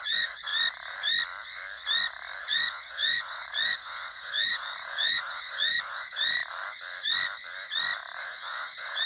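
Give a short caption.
A chorus of several frog species calling at a breeding pond at night: dense trilling and clicking.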